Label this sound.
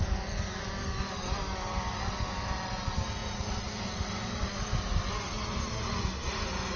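drone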